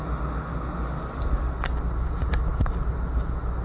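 Steady low rumble of a ship's deck, with a few short sharp clicks around the middle and one more near the end.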